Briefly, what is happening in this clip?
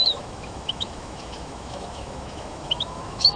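European goldfinches calling.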